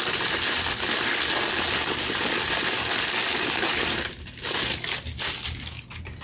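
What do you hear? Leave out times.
White packing paper crinkling as it is handled and unwrapped, after a few light clicks.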